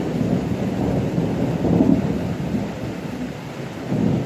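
A long roll of thunder, loudest about two seconds in, swelling once more near the end and then dying away, with rain falling steadily under it.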